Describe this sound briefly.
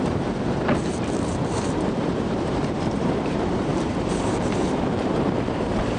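Steady wind rushing over the microphone on an open boat.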